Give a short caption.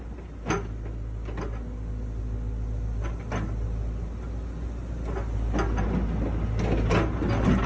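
Sany crawler excavator's diesel engine running steadily.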